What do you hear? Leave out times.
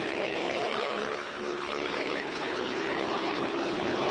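Several speedway motorcycles with 500 cc single-cylinder methanol engines racing.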